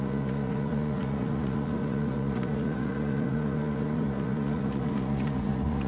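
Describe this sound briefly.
Small outboard motor pushing an inflatable boat along at steady cruising speed: a constant droning engine note over the hiss of water from the wake.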